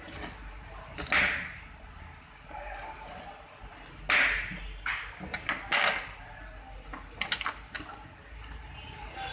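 Kitchen knife cutting through a raw carrot and knocking on a plastic cutting board: a handful of sharp knocks with pauses between, the loudest about three and a half and five and a half seconds in.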